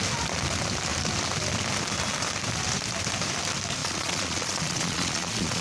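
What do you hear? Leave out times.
Steady rain falling on broad leaves: a dense patter of drops over a low rumble.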